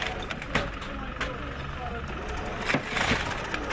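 Several sharp clicks and knocks, scattered irregularly over a steady low background rumble, with faint distant voices.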